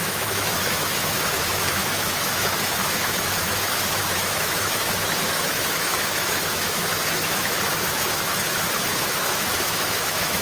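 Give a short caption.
Water rushing steadily down a small, fast-flowing ditch.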